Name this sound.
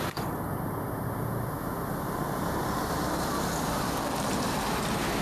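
ambient noise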